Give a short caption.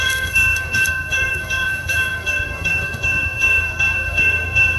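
Low, steady rumble of an approaching freight train's diesel locomotives.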